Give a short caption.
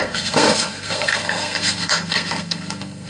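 Handheld corner rounder punch clicking as it cuts the corners of card, with light paper handling between the clicks.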